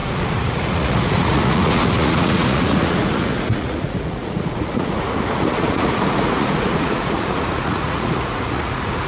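A soft rushing wash of noise that swells about one and a half seconds in and fades again, like surf washing in, followed by a few faint clicks.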